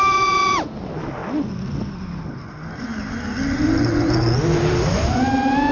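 Drone's electric motors and propellers whining at a steady pitch, then dropping sharply about half a second in as the throttle is cut for a dive. They run low, quieter and uneven for a few seconds, then climb back to a steady whine near the end as power comes back on.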